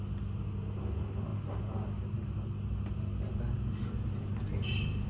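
A steady low hum, with a brief high chirp about five seconds in.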